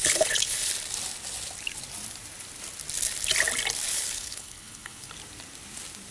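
Liquid pouring: pineapple juice being poured in measures for a mixed cocktail.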